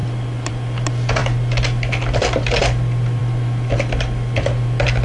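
Typing on a computer keyboard: short runs of keystrokes with pauses between them.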